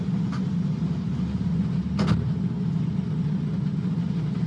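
A steady low droning hum, with a single short knock about two seconds in.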